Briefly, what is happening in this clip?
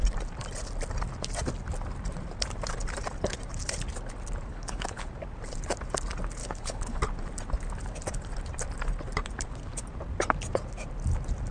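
Close-up eating sounds of someone eating fried rice and curried chicken by hand: wet chewing and lip smacks, with fingers squishing and scooping rice on a plate, many small clicks and smacks throughout.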